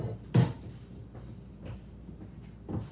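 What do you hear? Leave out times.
Kitchen clatter.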